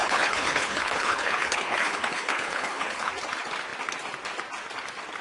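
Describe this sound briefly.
Crowd applause, many hands clapping, fading out steadily.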